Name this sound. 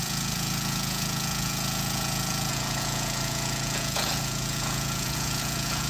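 log splitter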